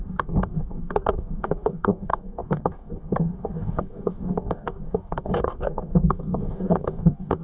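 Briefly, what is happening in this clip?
Stand-up paddleboarding on a river: paddle strokes splashing through the water and water slapping against the board, with many small irregular knocks and a steady low rumble underneath.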